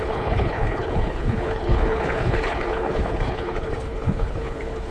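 Wind buffeting the microphone of a moving bicycle, a dense low rumble with a steady hum underneath.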